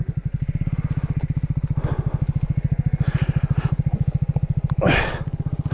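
Royal Enfield Classic 350's single-cylinder engine starting and then idling with an even, rapid beat. There is a brief burst of noise near the end.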